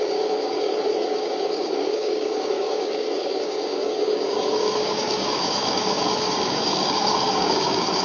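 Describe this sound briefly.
Fused-filament 3D printer running as it extrudes plastic: a steady mechanical whirr with a held hum from its motors.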